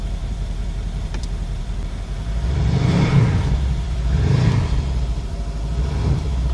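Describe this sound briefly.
Mercedes-Benz E 63 AMG S 4Matic's 5.5-litre biturbo V8 idling in Park and revved in bursts.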